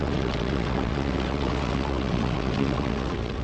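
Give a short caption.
A sailboat's inboard diesel engine running at a steady low hum while under way, with wind noise on the microphone.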